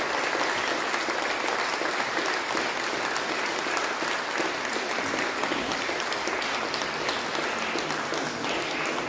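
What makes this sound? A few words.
applause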